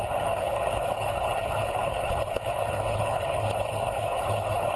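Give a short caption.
Steady rush of wind and road noise on a handlebar-mounted camera as a bicycle coasts fast downhill on asphalt, unchanging throughout.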